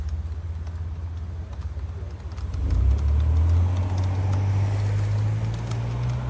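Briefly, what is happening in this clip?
Road traffic going by.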